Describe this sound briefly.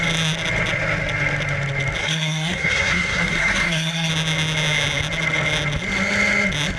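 Racing kart's small engine running hard around a circuit.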